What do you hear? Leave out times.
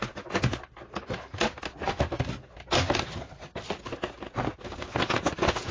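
Handling noise from reassembling a Siemens EQ.5 bean-to-cup coffee machine: irregular plastic clicks and knocks as its plastic side panel is worked back onto the housing.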